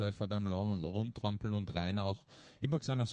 Innstraße, Innsbruck, Österreich - fm vogel NABU SPEZIAL
vogelweide, waltherpark, st. Nikolaus, mariahilf, innsbruck, stadtpotentiale 2017, bird lab, mapping waltherpark realities, kulturverein vogelweide, nabu records, robi, fm vogel, radio freirad